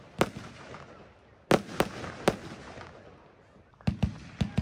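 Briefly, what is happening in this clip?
Consumer firework battery (cake) firing a rapid, irregular series of shots with sharp bangs as the shells burst. After two short lulls the shots come thicker, over a dense crackling hiss from the bursting stars.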